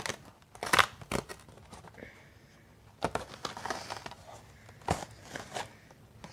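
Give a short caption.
A cardboard sock advent calendar's door being torn open and a pair of socks pulled out: irregular crinkling, tearing and rustling, with several sharp cracks.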